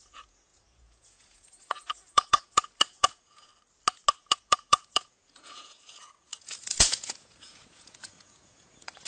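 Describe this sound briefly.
Large knife chopping garlic on a wooden cutting board.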